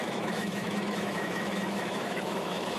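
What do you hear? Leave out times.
Drum concrete mixer running steadily while it mixes and tips out a batch of wet concrete, a continuous machine drone.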